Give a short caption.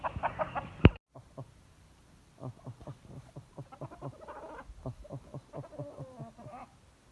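Domestic chickens clucking as they move around the yard, in short repeated calls.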